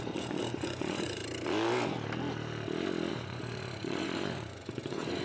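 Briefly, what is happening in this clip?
A Honda Chaly mini bike's swapped-in 20 hp engine revving up and down unevenly while it is ridden. It runs poorly, which the owner puts down to a lemon engine with low compression (about 75 psi).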